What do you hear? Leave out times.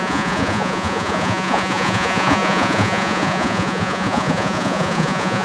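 City street traffic.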